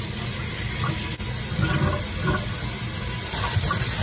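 Kitchen faucet running steadily as potatoes are rinsed under it.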